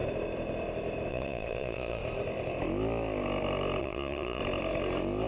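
1977 Puch Pinto moped's small two-stroke engine running, its pitch shifting briefly about halfway through and again near the end.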